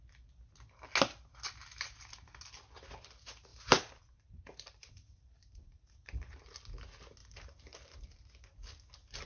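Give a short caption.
Packaging being torn and crinkled in short spells as a mailed package is worked open, with a few sharp clicks among the rustling.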